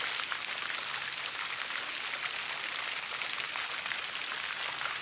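Steady hiss of splashing water from a small tiled pond, sprinkled with fine patters of drops.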